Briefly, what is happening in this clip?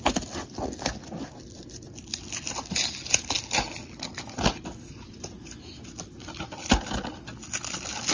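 Cellophane shrink-wrap being torn and peeled off a plastic DVD case: irregular crinkling and crackling with sharp clicks as the case is handled.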